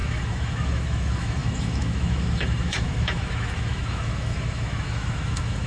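Three sharp metal clicks close together near the middle, from a hex key on the rear differential drain plug as it is loosened, over a steady low engine rumble in the background.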